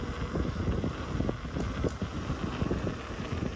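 Wind buffeting the microphone of a camera riding along on a moving bicycle: a steady low rumble that flutters unevenly.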